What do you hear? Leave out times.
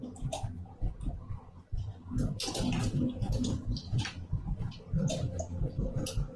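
Typing on a computer keyboard: quick, irregular key clicks.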